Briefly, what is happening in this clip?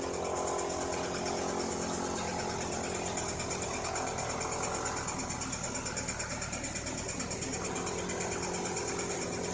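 A straw thresher and the engine powering it running steadily while straw is fed in by hand.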